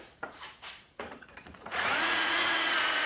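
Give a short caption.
Cordless drill boring three holes, one after another, into the edge of an 18 mm chipboard panel through a drilling jig.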